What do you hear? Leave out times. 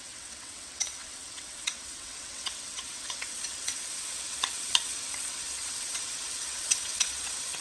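Minced garlic frying in hot cooking oil in a wok: a steady sizzle that slowly grows louder.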